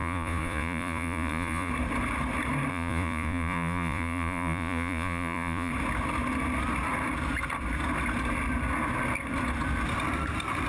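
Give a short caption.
Off-road race truck's engine running hard at a steady drone, mixed with road and wind noise, heard from a camera mounted on the hood.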